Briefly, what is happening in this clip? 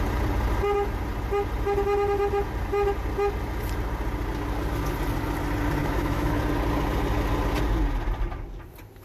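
John Deere backhoe's diesel engine idling steadily.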